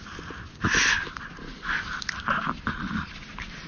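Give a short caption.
Chihuahua chewing and crunching on a snack, with scattered small clicks and mouth noises.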